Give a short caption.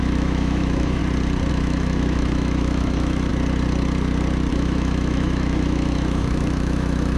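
The Kohler engine of an Earthquake Victory rear-tine tiller runs steadily under load as the tines churn through soil.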